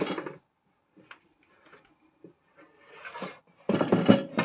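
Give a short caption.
Air fryer basket being handled and slid back into the air fryer: short knocks and scraping rubs.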